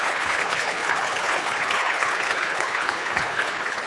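A large audience applauding, many people clapping at once in a steady patter.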